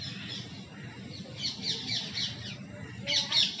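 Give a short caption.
Birds chirping in repeated bursts of quick, high, falling notes.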